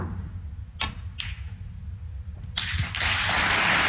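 Snooker shot: a soft tap of the cue tip on the cue ball, then sharp clicks of the balls striking about a second in, and a few more knocks around three seconds as a red is potted. A steady rush of noise comes in near the end.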